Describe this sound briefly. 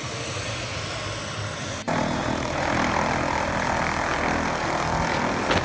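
MD 500 helicopter running. First comes a steady turbine whine with rotor noise heard from inside the cabin.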